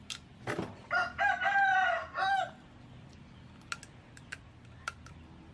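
A rooster crows once, a long arching call in three parts that starts about half a second in and lasts about a second and a half. Scattered sharp clicks before and after it come from crab shell being bitten and cracked.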